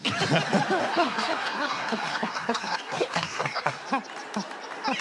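Live audience laughing, a burst of crowd laughter that breaks out suddenly just after the start and carries on.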